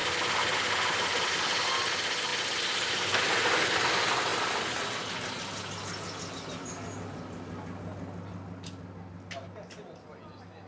Sound effects > Vehicles
1960s Bentley Engine Start Up
the sound of a door closing and engine stating on a 1960s Bentley
automobile, vehicle, engine, drive, car, ignition, start